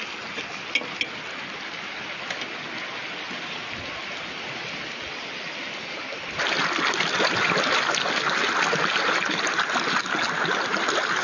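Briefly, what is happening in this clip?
A stream running, heard as a steady rush of water, with brief voices in the first part.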